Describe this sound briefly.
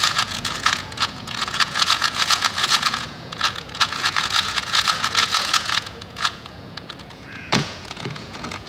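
A 3x3 Rubik's cube being turned quickly by hand: clusters of rapid plastic clicks and clacks as the layers snap round, with short pauses between moves, while the last layer is being solved.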